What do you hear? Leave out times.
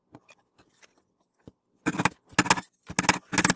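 Rubber mallet tapping a vacuum cleaner motor's metal end cover down onto the housing to seat it. The blows come in four runs of quick taps with short pauses between them.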